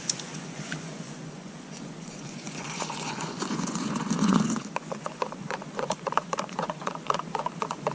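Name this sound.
spoon and mug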